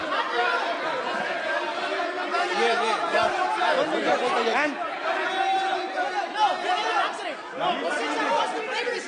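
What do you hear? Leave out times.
Many members of parliament talking over one another in a large, echoing chamber: a steady din of overlapping voices with no single speaker standing out.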